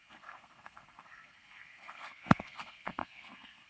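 Plastic trim-panel clips being handled and pressed into their holders: faint scratching, then a sharp click about two and a half seconds in and two lighter clicks just after three seconds.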